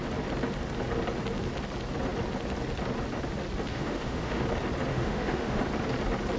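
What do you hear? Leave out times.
Steady rain falling, as an even hiss.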